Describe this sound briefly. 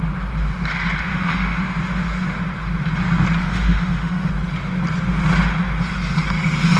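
Ice hockey game heard from behind the net: a steady low hum with distant skates scraping the ice and scattered stick and puck clacks.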